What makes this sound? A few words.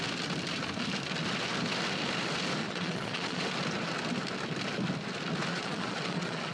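rain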